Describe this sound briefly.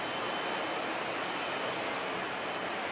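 Steady machinery noise from a running gantry CNC milling machine, an even hum with no distinct knocks or rhythm.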